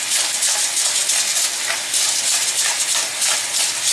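Hand-twisted pepper mill grinding black pepper in quick, repeated rasping strokes, over the steady sizzle of ground chicken frying in olive oil.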